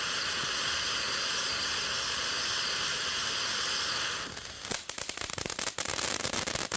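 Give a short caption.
Weco Ocean of Lights fountain firework burning. It opens with dense crackling.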